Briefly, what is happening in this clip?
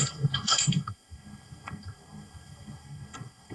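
Computer mouse and keyboard clicks.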